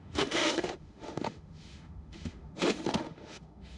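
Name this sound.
snow shovel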